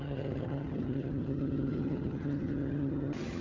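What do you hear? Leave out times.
Dirt bike engines running and revving.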